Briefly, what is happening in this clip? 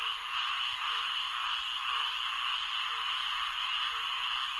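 Florida swamp chorus of frogs calling: a dense, steady mass of high calls, with a short lower call repeating at an even pace beneath it.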